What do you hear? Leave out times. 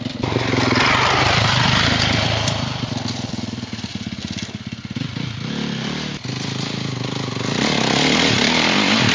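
2010 Honda CRF450 dirt bike's single-cylinder four-stroke engine being ridden hard, revving up and easing off again and again.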